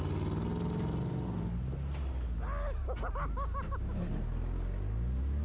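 Off-road truck engine running loud and steady, then revving up near the end while the trucks work a tow recovery.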